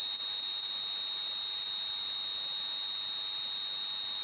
Grybeliai, Lithuania, listening to atmospheric vlf
handheld VLF receiver. listening to distant lightnings and atmospheric electricity
10 February, 15:30